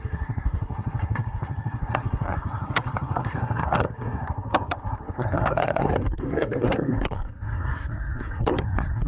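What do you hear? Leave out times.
ATV engine idling with a low, even throb.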